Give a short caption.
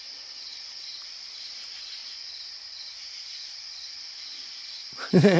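Steady high-pitched chorus of night insects such as crickets, a constant drone.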